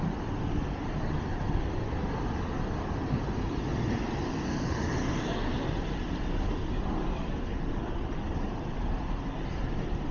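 Steady low rumbling background noise in an airport's underground pedestrian walkway, with a brief rise in hiss about halfway through.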